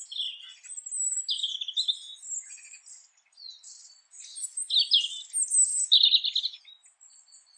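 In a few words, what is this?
songbird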